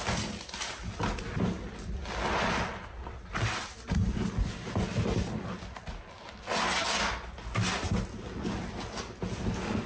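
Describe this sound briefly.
Soaked sponges squeezed and pressed by bare hands in thick, foamy pine paste suds.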